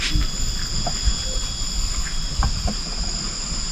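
Insects droning in the background, a steady high buzz, with a few faint knocks.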